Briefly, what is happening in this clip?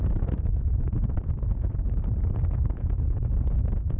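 Caterham Seven race car's engine running hard at racing speed, heard onboard, with heavy wind buffeting on the open-cockpit microphone.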